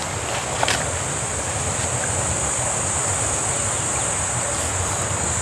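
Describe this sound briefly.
Forest insects giving a steady, high-pitched drone.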